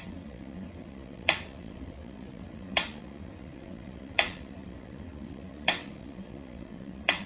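Sharp clicks at an even pace, about one every second and a half, over a steady low hum.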